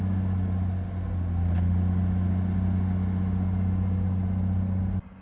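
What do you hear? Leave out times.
Heavy earthmoving machine's diesel engine running steadily with a deep, even drone.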